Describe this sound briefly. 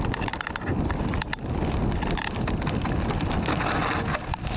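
Wind buffeting an action camera's microphone on a fast mountain bike descent over dirt singletrack, with scattered sharp clicks and rattles from the bike and gear over rough ground.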